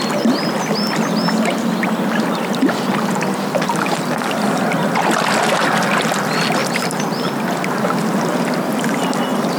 Walking Holme Dog Bath
A dog enjoying the water and a loving owner not wanting to get wet.